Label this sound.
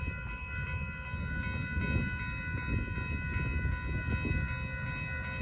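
crossing bell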